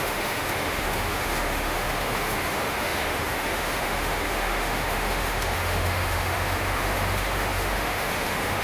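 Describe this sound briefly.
Steady rain falling on garden foliage and a wet paved yard, with a low rumble underneath that comes and goes.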